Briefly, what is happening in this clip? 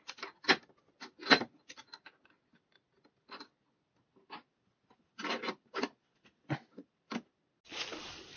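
Close-up workshop handling sounds on a bicycle's hydraulic disc brake: a series of sharp clicks and taps of small metal parts and tools.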